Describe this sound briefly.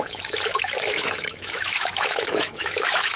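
Something being soaked in water.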